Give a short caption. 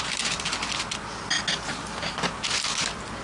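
Irregular clinks, scrapes and paper rustles as cookie dough is portioned onto a parchment-lined metal baking tray.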